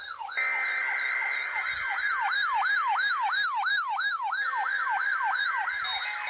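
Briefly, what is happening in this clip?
Weather alert radios going off for a weekly test.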